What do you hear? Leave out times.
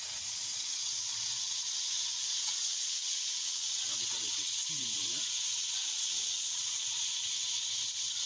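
Sliced onion, sweet peppers and scallion frying in a little oil in a metal pot over a wood fire.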